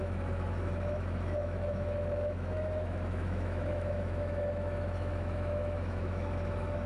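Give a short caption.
JCB backhoe loader's diesel engine running steadily under load while its backhoe arm digs wet clay, a low drone with a steady whine over it.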